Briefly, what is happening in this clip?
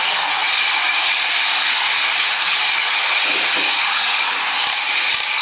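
H0 model train running along the track, heard from a camera riding on it: a steady rolling hiss from the wheels and small motor.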